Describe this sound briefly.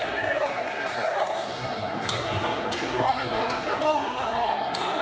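Live gym sound at a basketball game: a basketball bouncing on the hardwood court amid indistinct voices, echoing in a large hall.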